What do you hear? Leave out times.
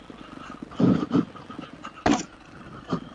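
350cc single-cylinder four-stroke dirt bike engine on a trail ride, its sound swelling and dropping in uneven short bursts as the throttle is worked.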